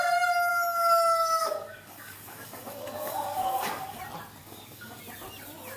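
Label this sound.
chicken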